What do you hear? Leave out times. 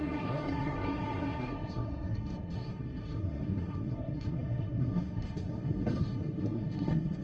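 Train running, heard from aboard, with a steady rumble and rail clatter.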